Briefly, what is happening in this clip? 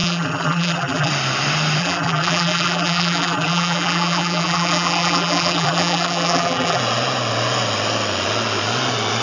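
International super farm pulling tractor's turbocharged diesel running flat out under the load of the pulling sled. Its note sinks steadily in pitch as the engine bogs down against the building weight.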